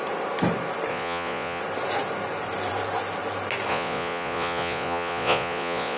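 Wooden spatula stirring and scraping thick ground red-lentil paste in a non-stick kadai, with three sharp knocks of the spatula against the pan in the second half, the last the loudest.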